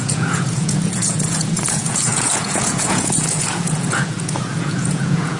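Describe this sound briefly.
A whippet's paws striking and scuffing a leaf-strewn lawn as it runs, a scatter of soft thuds and rustles over a steady low hum.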